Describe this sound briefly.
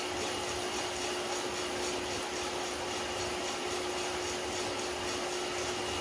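Small electric drum coffee roaster running mid-roast: a steady motor and fan hum over the rattle of Culi peaberry beans tumbling in the drum.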